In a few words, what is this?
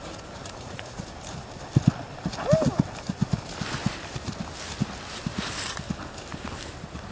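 horse hooves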